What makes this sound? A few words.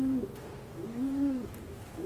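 pigeon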